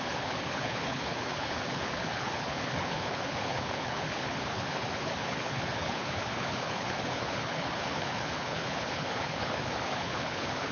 五峰旗瀑布, 礁溪鄉Yilan County - waterfalls and rivers
Waterfalls and rivers
Zoom H2n MS+ XY